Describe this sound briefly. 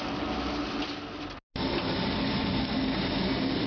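Electric cable-stripping machines running steadily with a mechanical hum.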